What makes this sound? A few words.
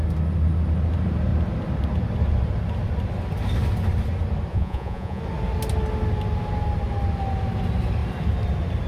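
bus engine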